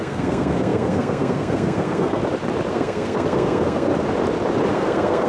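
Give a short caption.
Steady low rushing noise of wind on the microphone, mixed with the rumble and wash of the car ferry Bretagne passing close by.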